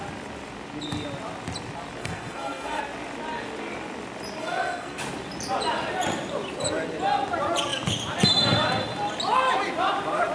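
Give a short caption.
Basketball bouncing on a hardwood gym floor during a game, with sharp thuds and a few short high squeaks, among players' shouts that echo in the hall.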